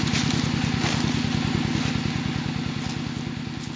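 A small engine running steadily at idle, a low, fast, even chugging that fades out over the second half.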